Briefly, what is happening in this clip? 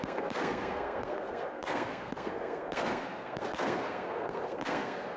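Röder Farbrausch fireworks battery firing.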